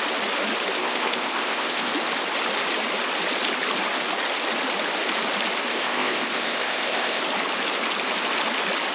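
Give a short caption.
River water flowing and breaking over rocks in a shallow run, a steady even rush with no change throughout.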